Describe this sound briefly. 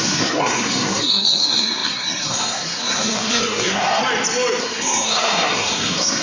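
Basketball game sounds echoing around a large sports hall: sneakers squeaking on the court, the ball bouncing, and players calling out.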